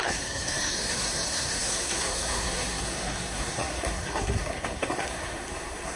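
Razor electric scooter riding off across rough, cracked asphalt: a faint motor hum over a steady low rumble, with a sharp click just after the start and a few light knocks from the scooter rolling over the broken pavement.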